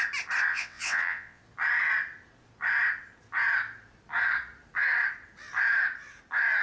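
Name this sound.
crow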